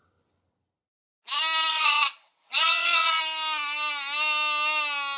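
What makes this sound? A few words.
goat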